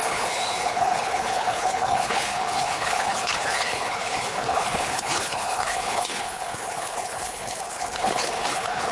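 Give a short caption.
Kitchen food-preparation sounds.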